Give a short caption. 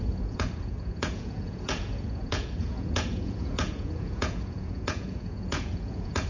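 Hammer striking the top of a metal grounding rod, driving it into the soil.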